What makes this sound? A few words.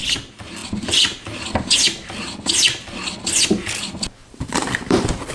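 hand plane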